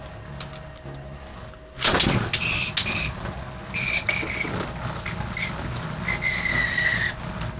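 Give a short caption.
Metal-wheeled Beyblade spinning tops in a plastic stadium. Two loud sharp clacks come.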